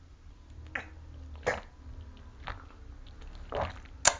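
A man downing a shot of soju: a handful of short gulping and throat sounds, about one a second.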